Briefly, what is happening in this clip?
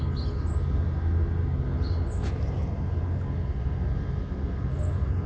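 Birds calling in a garden.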